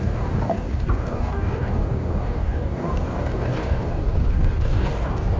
Ruifang, New Taipei City - Beach playing in the water
Ruifang District, New Taipei City, Taiwan, 12 July 2012